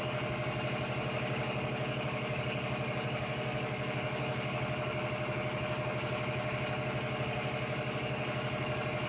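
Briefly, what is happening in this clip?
A motor running steadily: a constant low hum with a steady higher tone above it, unchanging in level.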